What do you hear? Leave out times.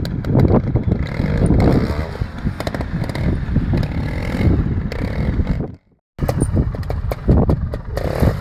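Beta trials motorcycle engine being blipped and revved in short, uneven bursts as the bike is ridden slowly over rocks.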